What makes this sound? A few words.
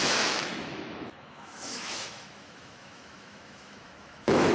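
firework rocket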